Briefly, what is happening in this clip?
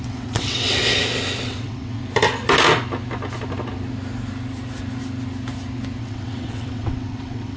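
Handling noise from a metal typewriter being worked on.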